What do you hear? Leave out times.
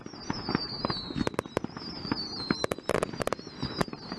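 Fireworks display: a dense, continuous barrage of bangs and crackling bursts.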